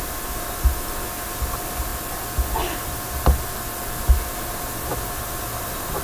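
Computer mouse being scrolled and clicked: a few soft clicks and low thumps over a steady electrical hum.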